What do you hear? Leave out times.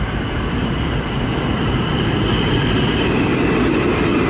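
An R160 subway train pulls into an underground station and brakes along the platform.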